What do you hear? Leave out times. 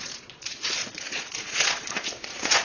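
Shiny foil wrapper of a trading-card pack crinkling in the hands as it is handled and opened.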